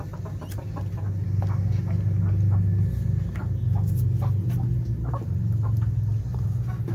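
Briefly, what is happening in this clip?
Chickens pecking feed from a plastic feeder tray, many small taps over a steady low hum.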